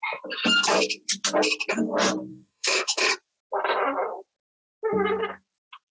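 Knocks, bumps and rubbing as a hand drum and its wooden beater are picked up and handled close to the microphone, in a run of irregular short noises.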